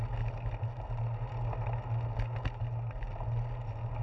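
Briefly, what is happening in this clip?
Steady low wind rumble and rolling road noise of a bicycle ride, picked up by a handlebar-mounted GoPro Hero 4 in its housing, with occasional sharp clicks and knocks from bumps in the path.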